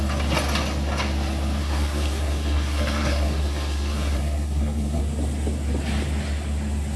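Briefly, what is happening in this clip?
Hitachi crawler excavator's diesel engine running steadily under load, a constant low hum. Scattered sharp knocks and clanks come from the machine working.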